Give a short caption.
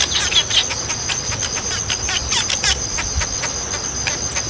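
Southern masked weavers chattering at the nests: rapid buzzy chirps, clicks and short swept notes, over a steady high-pitched insect drone.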